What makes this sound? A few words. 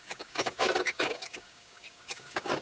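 drill press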